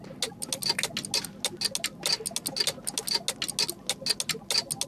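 Rapid, irregular sharp clicks, about five a second with uneven spacing, over a low steady room noise.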